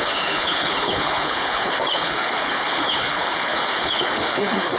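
Steady outdoor hiss with a short, high chirp repeating about once a second, and a few faint knocks.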